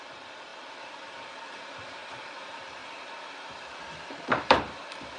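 Handheld electric heat gun blowing steadily as it dries paint on a board. About four and a half seconds in, a couple of sharp knocks of wood on the table.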